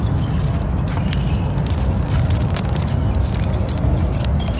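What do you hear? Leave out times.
Scattered light clicks and metallic jingles from a German shepherd walking on a leash over paving stones, over a low steady rumble.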